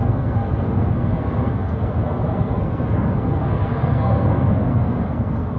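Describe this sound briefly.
Boeing 777-300ER's GE90 turbofans spooling up for the takeoff roll.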